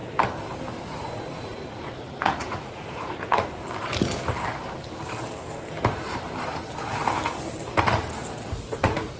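Vacuum cleaner running steadily while its floor tool picks up grit and debris from the floor and rug edge. The debris rattles up the metal wand in about nine separate sharp clicks and crackles: a light crunch.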